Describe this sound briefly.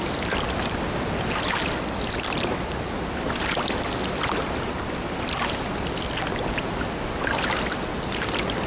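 Oars dipping and splashing as a small rowboat is rowed through calm water.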